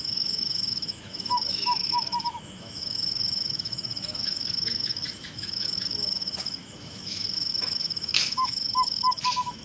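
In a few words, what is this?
cricket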